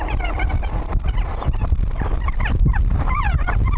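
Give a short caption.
Many children's voices shouting and squealing, short overlapping cries, over a steady low rumble.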